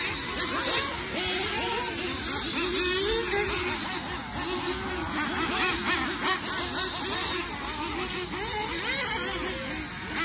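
Several nitro-powered RC buggy engines running together, their high-pitched whine rising and falling over and over as the cars throttle up on the straights and back off for the corners.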